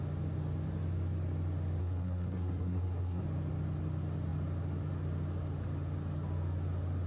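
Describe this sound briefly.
Cabin noise of an Embraer E190 climbing out after takeoff: its wing-mounted GE CF34-10E turbofan engines running at climb power, a loud, steady low drone.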